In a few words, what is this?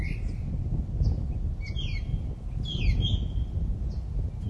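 bird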